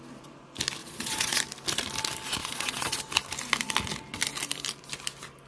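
Crinkling and crackling of a plastic-foil trading-card pack wrapper being handled and crumpled. It starts about half a second in and dies down near the end.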